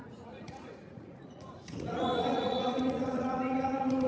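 A volleyball bounced a few times on the hard floor of a sports hall. About halfway in, loud crowd voices start up and carry on, chanting together.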